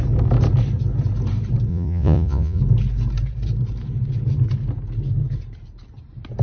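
Plastic wheels of a wheeled garbage cart rolling over asphalt and concrete: a steady low rumble with a knock about two seconds in. The rolling stops about five and a half seconds in.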